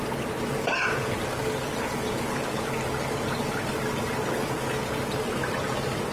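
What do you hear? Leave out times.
Tap water running steadily and splashing through a stainless steel mesh strainer of vegan shark-fin threads in a steel sink.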